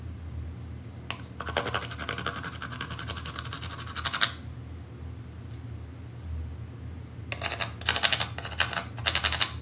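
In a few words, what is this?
eyeshadow scraping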